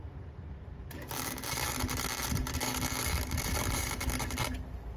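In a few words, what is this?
arc welder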